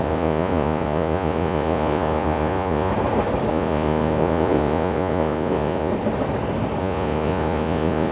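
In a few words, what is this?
train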